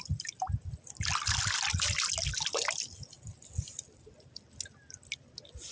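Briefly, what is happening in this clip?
Hands swishing and splashing in shallow seawater to rinse a clump of lukot.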